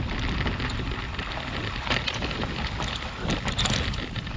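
Wind rumbling on the microphone of a mountain bike descending a dirt trail, with the tyres rolling over dirt and dry leaves and the bike rattling with frequent small clicks and knocks over the bumps.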